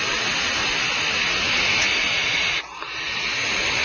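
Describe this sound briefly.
Barn owl nestlings hissing.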